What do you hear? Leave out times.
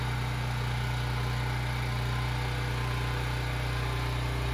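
Honda petrol engine of a 3,600 PSI pressure washer pull-started on its recoil cord.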